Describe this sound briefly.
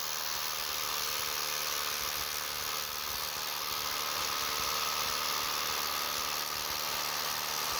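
Makita DHR182 18V cordless rotary hammer drilling into a concrete block.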